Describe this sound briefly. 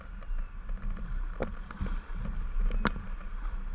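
Whitewater rushing and churning around a kayak, with irregular splashes and knocks from paddle strokes and water hitting the hull; one louder slap late on.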